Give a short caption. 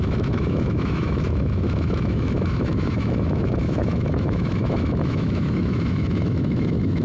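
Loud, steady rush of wind and running noise heard from a moving motor vehicle, with wind buffeting the microphone.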